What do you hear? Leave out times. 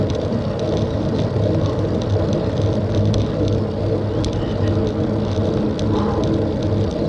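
Road bicycle climbing, heard on an action camera's microphone: a steady rumble of wind and tyre noise, with a few sharp clicks.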